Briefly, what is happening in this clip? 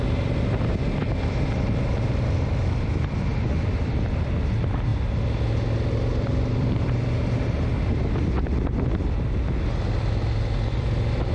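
Motorcycle engine running under way, its pitch slowly rising and falling with the throttle, over steady wind rushing across the handlebar-mounted microphone.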